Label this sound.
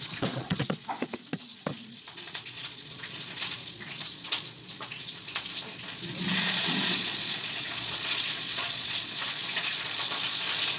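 frying food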